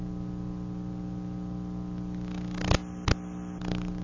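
Steady low electrical hum with a stack of overtones, broken by two short clicks about three seconds in.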